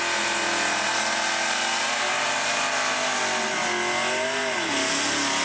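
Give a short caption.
Ford drag car's engine revving hard through a burnout, pitch swinging up and down repeatedly over the hiss of spinning tyres.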